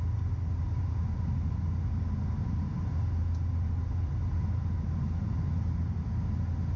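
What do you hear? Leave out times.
Cabin noise of a Dash 8 Q400 turboprop in flight: its Pratt & Whitney PW150A engines and six-bladed propellers make a steady deep drone.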